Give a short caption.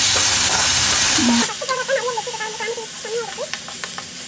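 Ground onion paste sizzling in hot oil in a metal kadai while a spatula stirs and scrapes it, with many sharp scraping clicks against the pan.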